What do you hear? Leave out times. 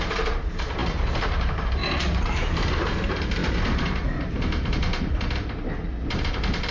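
Heritage railway passenger coach under way, heard from inside the guard's compartment: a steady low rumble of the wheels on the track with constant rattling and creaking from the coach body and fittings.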